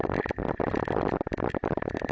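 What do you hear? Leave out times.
Bicycle ridden over a rough, muddy forest track, with rattling and knocks from the bumps and wind noise on a camera mounted on the bike.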